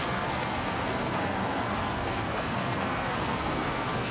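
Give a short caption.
Loaded oil-train tank cars rolling slowly past, with a steady, unbroken noise of steel wheels on the rails.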